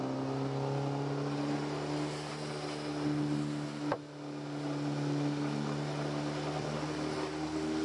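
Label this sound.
outboard motor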